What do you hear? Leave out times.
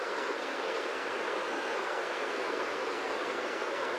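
Wide river flowing: a steady, even rush of moving water.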